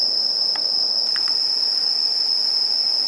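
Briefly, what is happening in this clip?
Insects chirring without a break in a steady high-pitched tone.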